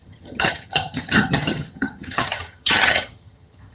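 Slurping the last of a taro bubble tea through a wide straw from a nearly empty plastic cup: a run of short crackling sucks, with one louder slurp about three seconds in.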